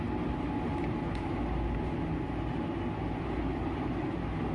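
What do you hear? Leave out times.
A steady machine rumble with a faint constant hum, unchanging throughout.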